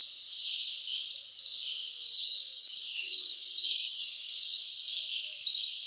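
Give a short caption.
Crickets chirping in a dense steady chorus.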